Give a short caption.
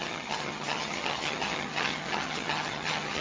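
Stationary farm engine running steadily and driving a belt-driven chaff cutter for fodder.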